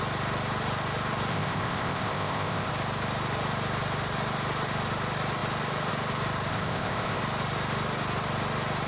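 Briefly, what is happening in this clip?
Homemade sawmill's small engine running at a constant speed, with a steady high-pitched whine above it.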